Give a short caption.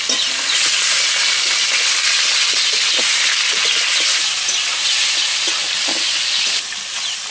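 Whole climbing perch frying in hot oil in a metal wok.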